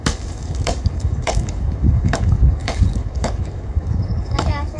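A hand tool striking repeatedly in a work rhythm: about seven sharp chopping blows, spaced roughly half a second to a second apart.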